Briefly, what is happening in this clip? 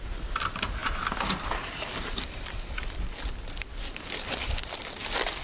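Dry leaves rustling and crackling, with metal clinks and scrapes, as a steel body-grip (Conibear-style) trap is handled and set down in the leaf litter. A steady low wind rumble on the microphone runs underneath.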